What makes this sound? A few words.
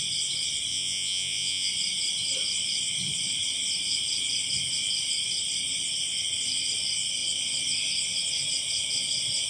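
crickets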